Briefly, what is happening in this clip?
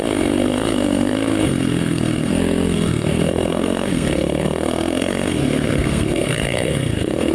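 Dirt bike engine heard close up, revving up and down continuously as it is ridden hard through the gears.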